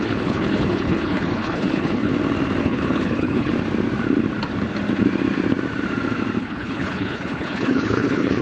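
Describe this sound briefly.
Triumph Scrambler 1200 XC's parallel-twin engine running while riding, heard from the rider's seat.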